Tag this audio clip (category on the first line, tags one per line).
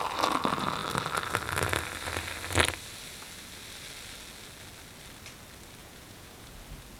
Sound effects > Human sounds and actions
beverage
drink
filling
glass
liquid
pouring
splash
water